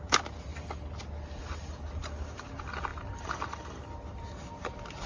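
A few faint clicks and light handling noises from gloved hands working small spark-plug parts, over a steady low rumble.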